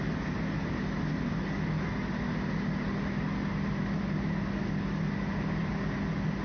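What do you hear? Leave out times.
Marine diesel engines running steadily: a constant low drone with a fainter higher whine, starting abruptly a moment in and not changing afterwards.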